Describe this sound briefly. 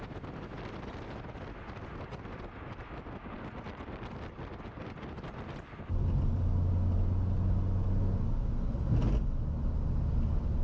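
2007 Mini Cooper S (R56) turbocharged 1.6-litre four-cylinder with a Remus exhaust and stage 2 tune, heard from inside the cabin while driving: a steady low engine drone that shifts pitch a few times.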